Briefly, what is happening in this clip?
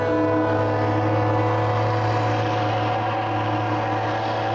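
Many ships' horns and whistles sounding together in long, overlapping blasts: a harbour horn concert saluting a newly christened cruise ship.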